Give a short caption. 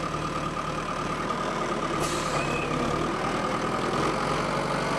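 WF Trac forestry tractor's diesel engine running steadily.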